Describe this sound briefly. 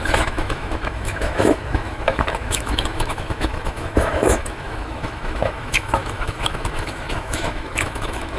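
Close-miked eating sounds: wet chewing and mouth clicks from someone eating soupy curry instant noodles with beef meatballs and chewy beef skin, with frequent sharp clicks and a few louder knocks, such as a wooden spoon against the bowl.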